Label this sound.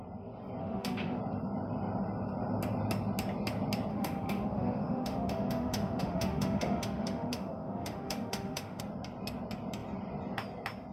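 forging hammer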